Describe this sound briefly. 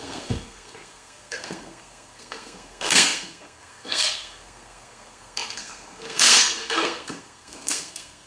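Hard plastic marble-run parts clicking and knocking as track pieces and connector arms are handled and fitted onto a plastic-tube tower frame, at irregular moments.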